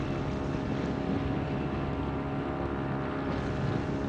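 Boat motor running steadily: an even engine drone throughout.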